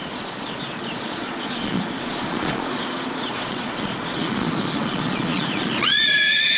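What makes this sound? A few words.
horse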